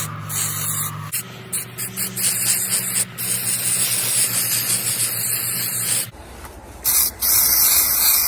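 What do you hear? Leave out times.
Aerosol can of Rust-Oleum Aircraft Remover paint stripper spraying onto metal fan blades: a loud hiss broken by short pauses.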